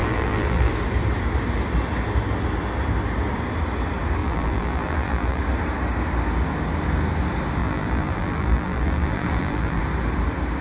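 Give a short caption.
CN double-stack container train's well cars rolling past, a steady rumble of steel wheels on the rails.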